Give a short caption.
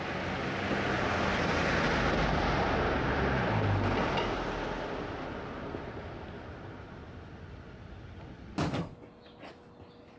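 A motor vehicle passes on the street.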